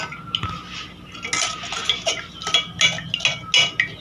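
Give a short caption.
A metal spoon scraping and clinking inside a stainless steel mesh strainer, pressing lemon pulp through into a glass jug.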